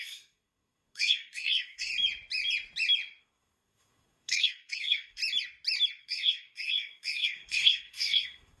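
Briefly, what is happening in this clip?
Cockatiel screaming.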